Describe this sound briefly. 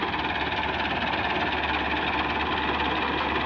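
Tractor engine idling steadily close by.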